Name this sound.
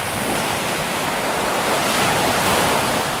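surf sound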